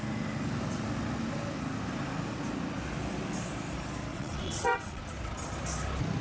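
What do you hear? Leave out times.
Street traffic of minivan taxis and motorbikes passing, with a steady low engine rumble.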